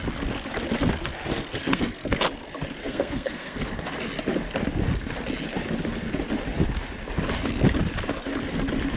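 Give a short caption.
Mountain bike with a suspension fork riding fast down a forest dirt trail: steady rumble of tyres on the dirt and wind buffeting the microphone, with scattered knocks and rattles from the bike over bumps.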